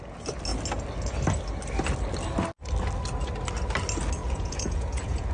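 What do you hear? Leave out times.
Metal bracelets and rings clinking in scattered light ticks as bare hands tear apart goat meat and rice on a metal platter, over a low background rumble.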